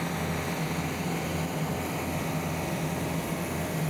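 Bomag tandem asphalt roller (Asphalt Manager type) running as it rolls over fresh asphalt: a steady engine sound with a low throb pulsing about twice a second.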